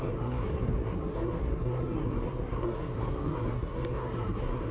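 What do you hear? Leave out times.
Steady rush of wind and road noise on a bike-mounted action camera's microphone while riding at speed.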